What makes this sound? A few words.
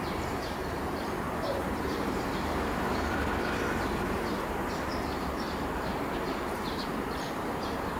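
bird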